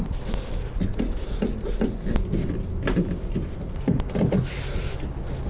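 Self-tapping screws being driven by hand with a screwdriver through a 6.5-inch component midrange speaker into its plastic spacer bracket adapter in a car door: irregular clicks, taps and creaks as the screws bite, with a short hiss about four and a half seconds in.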